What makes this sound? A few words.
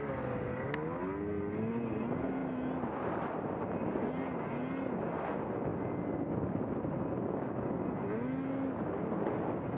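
snowmobile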